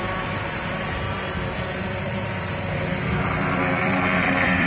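MJX Bugs B4W brushless quadcopter's motors and propellers humming steadily in flight, growing louder about three and a half seconds in as the drone comes down close for landing.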